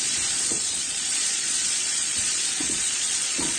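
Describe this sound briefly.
Chopped tomatoes, onions and spices sizzling in hot oil in a nonstick pan as a slotted spatula stirs them, with a few soft taps and scrapes of the spatula against the pan.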